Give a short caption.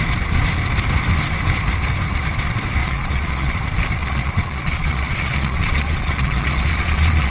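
Land yacht sailing across a dry lake bed: a steady rush of wind buffeting the microphone over the rumble of the craft rolling across the hard surface, with no letup.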